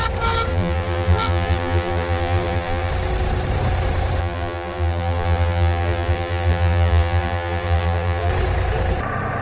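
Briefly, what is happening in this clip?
David Brown 780's three-cylinder diesel engine running steadily under load while pulling a two-furrow plough.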